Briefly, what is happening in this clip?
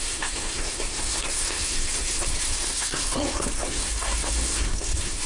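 Close-miked wet chewing, biting and lip smacking of soft, sticky braised pork in chili oil, heard as scattered smacks and clicks over a steady hiss.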